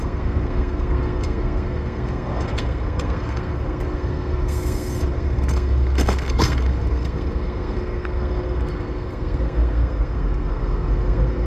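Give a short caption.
Street traffic: the low, uneven rumble of passing vehicles that swells and fades.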